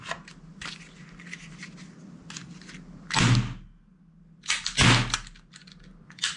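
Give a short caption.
Plastic toy guns being handled and worked: scattered clicks and knocks of plastic parts.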